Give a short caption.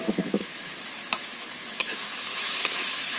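Chopped leafy greens frying in a steel kadai of onion, tomato and spice paste, hissing as a metal spatula stirs and scrapes them against the pan.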